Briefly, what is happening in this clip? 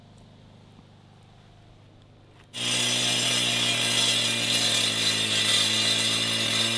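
Stihl two-stroke cut-off saw with a 14-inch diamond blade cutting a relief joint into a fresh concrete slab, wet-cut with water from a hose.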